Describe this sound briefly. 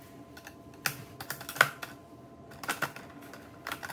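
Black kitchen knives clicking and clacking on a granite countertop and against a clear acrylic knife stand as they are picked up and slid into its slots.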